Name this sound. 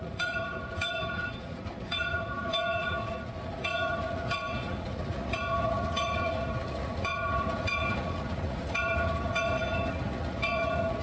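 steam locomotive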